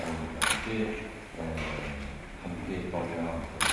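A narrator speaking steadily, with two brief sharp hissing strokes, one a little under a second in and one near the end.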